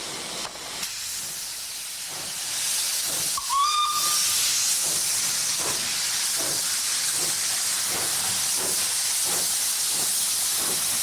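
Lambton, Hetton and Joicey Colliery No. 5, a 1909 Stephenson-built 0-6-2 tank steam locomotive, hissing steam as it sets off. It gives a short toot on its whistle about three and a half seconds in, then its exhaust chuffs begin, slow and even at about one every half-second or so, while the hiss grows louder.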